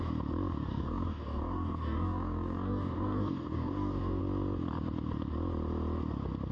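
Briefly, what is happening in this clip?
Dirt bike engine running steadily as it is ridden along a trail, with small rises and falls in pitch and no sharp revving.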